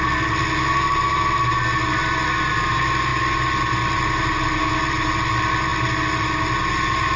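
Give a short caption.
Farm machinery engines running steadily, a tractor pulling a grain cart beside a combine, with a constant hum and high whining tones while the combine's auger unloads shelled corn on the go.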